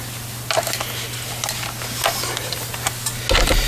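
A few faint clicks and taps as a cordless impact driver is handled and its socket fitted onto a battery terminal nut, over a faint steady hum. Near the end the Milwaukee impact driver starts to run with a low-pitched sound.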